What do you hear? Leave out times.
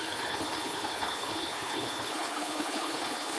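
Motor-driven grain mill crushing malt for the mash.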